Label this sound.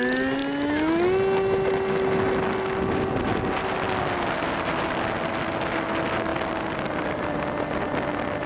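model airplane motor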